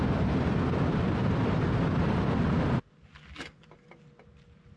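Loud steady rushing noise, heaviest in the low end, that cuts off abruptly about three seconds in, leaving quiet with a few faint short clicks.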